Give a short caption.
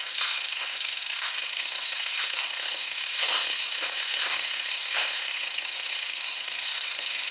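Bicycle drivetrain running on a stand: the chain turns over a 10-speed 11-40 cassette as the Shimano Tiagra rear derailleur shifts up, one cog at a time, toward the 40-tooth low gear.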